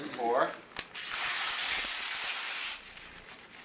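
A stack of newspaper pieces being torn in half in one long rip of about two seconds, starting about a second in, after a brief voice.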